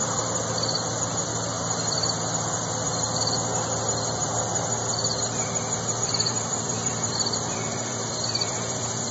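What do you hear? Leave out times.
Insect chorus chirping steadily: a high continuous trill and a slower, evenly repeating chirp.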